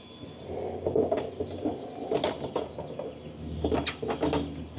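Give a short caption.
Scattered clicks, taps and rustles of hands wiring a new contactor in an air-conditioning condensing unit's control panel, as wires are handled and pushed onto the contactor's terminals.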